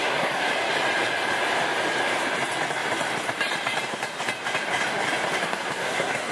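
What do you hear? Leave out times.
Railway tank cars of a freight train rolling past: a steady rumble of steel wheels on the rails, with clickety-clack over the rail joints and a steady high ringing above it.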